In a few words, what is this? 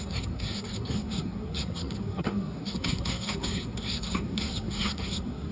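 paintbrush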